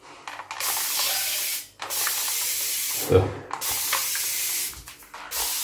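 Xiaomi plastic trigger spray bottle misting water in four steady hissing sprays of about a second or more each. Each spray keeps going after a single squeeze of the trigger, because an air channel inside the bottle holds the pressure.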